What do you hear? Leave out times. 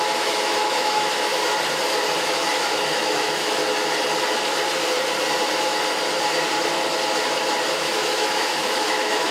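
Beeswax foundation machine running steadily: a constant machine hum with several steady tones over a rushing noise.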